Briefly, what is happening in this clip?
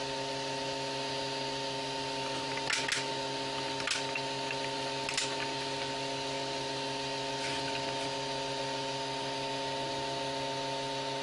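3D-printed ABS ratchet wrench clicking as it is worked by hand.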